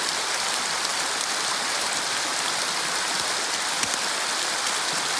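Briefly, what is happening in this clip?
Shallow, rocky woodland stream flowing steadily over stones, an even rushing noise.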